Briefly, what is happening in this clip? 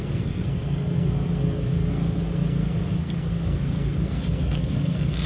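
Steady low rumble.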